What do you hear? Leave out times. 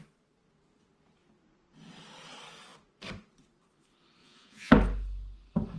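Pencil scratching and boards being handled and rubbed on a wooden workbench.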